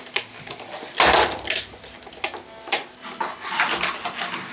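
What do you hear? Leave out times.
Hard plastic knocks and clatters as a toddler's plastic toy shopping cart is pushed and bumped about.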